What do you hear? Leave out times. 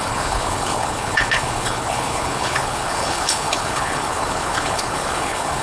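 A few small sharp metallic clicks and taps as a VW Beetle speedometer's metal housing is handled and turned over.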